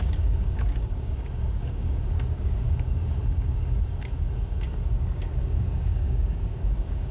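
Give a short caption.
Car cabin noise while driving slowly over a rough dirt road: a steady low rumble, with scattered small clicks and knocks.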